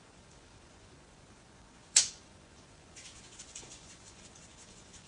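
A glow stick cracked with one sharp snap about two seconds in, then shaken with a light, fast rattle; the snap is the inner glass vial breaking, which starts the glow.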